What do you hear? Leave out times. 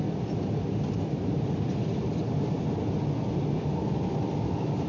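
Alstom Movia R151 metro train heard from inside the carriage as it pulls away and runs along the line: a steady rumble of wheels on rail with a few light clicks.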